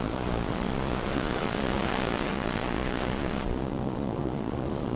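Ocean surf breaking and washing in white water, with wind buffeting the microphone. A wave swells louder about two seconds in and eases back a little past halfway.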